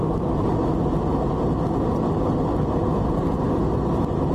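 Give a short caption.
Steady cabin noise of an Airbus A320 in climb, heard from a window seat over the wing: the CFM56 turbofans at climb power and the rush of air along the fuselage, mostly low in pitch and without change.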